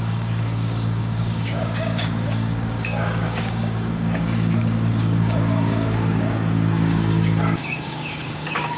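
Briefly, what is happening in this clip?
Steady chorus of crickets and other night insects, a high pulsing trill. A low mechanical hum runs underneath and changes pitch a few times, and a few sharp clicks stand out.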